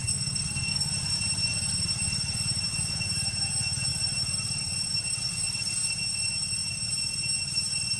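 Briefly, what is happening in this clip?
A steady high-pitched whine over a low rumbling noise.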